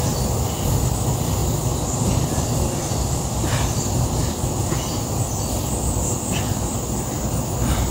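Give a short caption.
Steady low background rumble with a constant high, thin whine and a few faint scattered clicks.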